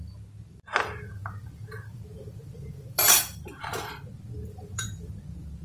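A metal spoon and kitchen knife clinking against a glass bowl as they are handled, about four separate clinks, the loudest about three seconds in.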